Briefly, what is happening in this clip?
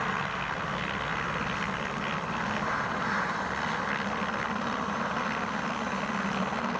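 Alouette II helicopter's gas-turbine engine and main rotor running as it lifts off and hovers low. The sound is steady.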